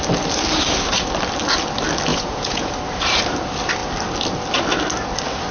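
Hand pressing and squishing wet Sculptamold-style modelling mix onto a board: faint, irregular wet squelches and small sticky clicks. It cuts off suddenly near the end.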